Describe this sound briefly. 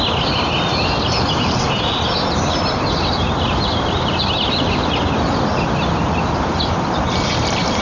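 Birds calling at dawn: ducks quacking and small birds chirping again and again over a steady rushing background.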